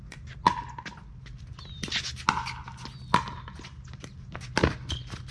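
Pickleball rally: the sharp, hollow pop of paddles hitting the plastic ball, about five or six hits roughly a second apart, each with a brief ringing after it.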